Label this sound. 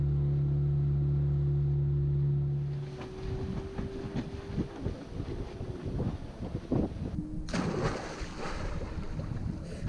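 splash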